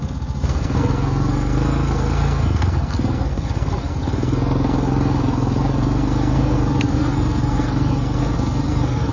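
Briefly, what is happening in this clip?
ATV engine running as the quad is ridden along a trail, its engine note rising and falling with the throttle.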